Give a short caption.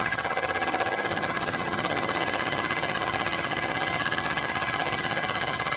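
Milling machine taking a light cut along the face of a vise jaw: a steady metal-cutting noise over the steady tones of the running machine.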